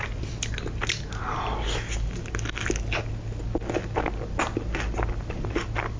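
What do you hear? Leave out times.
Close-miked chewing and biting of a chicken tikka wrap: soft wrap and chicken chewed with many small wet mouth clicks and smacks, and a few louder bites.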